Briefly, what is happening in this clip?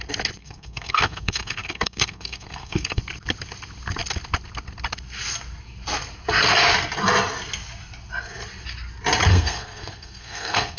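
Metal clinking, scraping and knocking as a car's rear suspension parts and tools are handled: a trailing arm on a floor jack and a brake rotor and hub being fitted.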